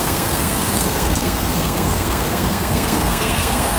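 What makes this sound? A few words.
insects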